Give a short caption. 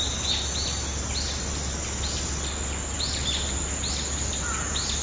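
Woodland ambience: a steady high-pitched insect drone.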